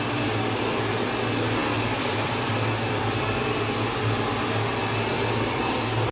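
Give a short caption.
Hair dryer blowing steadily, a constant whooshing hiss over a low motor hum.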